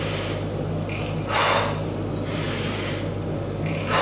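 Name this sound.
breathing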